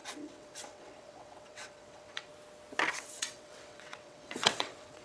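Felt-tip marker making a few light ticks and rubs on cardboard as marks are traced around a rusted sheet-metal basket, then two louder brief rustles of the cardboard and basket being handled, about two and a half and four and a half seconds in.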